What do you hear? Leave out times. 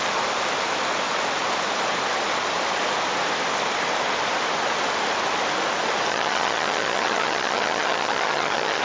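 Shallow river water rushing over a low weir and rocks: a steady, unbroken rush.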